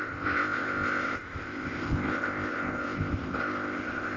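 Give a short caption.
Suzuki LT-Z400 quad's single-cylinder four-stroke engine under way, revving up and down again and again as the rider works the throttle.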